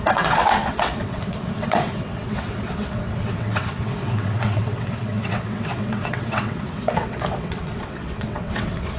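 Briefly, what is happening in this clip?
Scattered clicks and taps of a screwdriver on the terminal screws of a single-phase prepaid electricity meter, and of its clear plastic terminal cover being handled and fitted, over a low steady hum.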